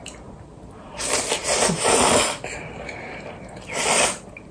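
Close-up mouth sounds of someone slurping cold spicy noodles (bibim-myeon): a longer slurp a little over a second in, then a short second slurp near the end.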